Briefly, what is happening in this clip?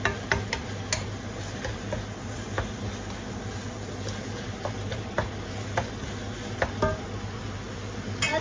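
Wooden spatula stirring and scraping ground meat around a nonstick wok, with scattered light taps of the spatula against the pan over a steady sizzle of frying.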